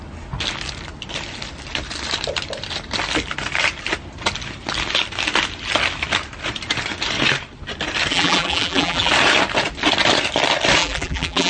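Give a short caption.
Aluminium foil crinkling and rustling as a foil-wrapped takeout parcel is unwrapped by hand.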